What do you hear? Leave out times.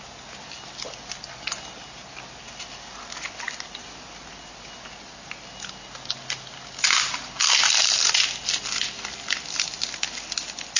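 Close-miked bites and chewing of a hard-shell taco, sharp brittle crunches at an uneven pace.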